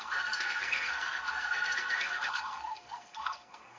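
Longarm quilting machine stitching steadily at 12 stitches per inch, with a steady whine over its run. It slows and drops away for a moment about three seconds in, then picks back up near the end as the head moves again.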